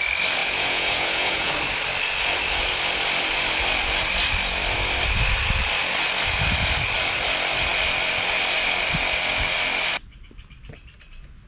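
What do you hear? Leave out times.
Electric power tools on wood.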